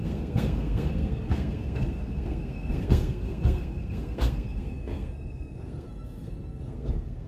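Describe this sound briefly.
R142 subway train pulling into the station and slowing to a stop.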